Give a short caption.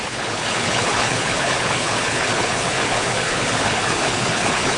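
Steady rushing noise of blast furnace plant machinery, with no distinct tones or knocks.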